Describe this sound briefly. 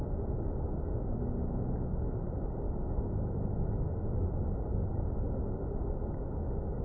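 Large multi-tiered waterfall pouring into a pool: a steady, low rush of falling water.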